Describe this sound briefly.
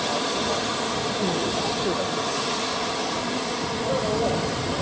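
Steam hissing steadily from GWR Castle class steam locomotives standing in steam, with faint crowd chatter underneath.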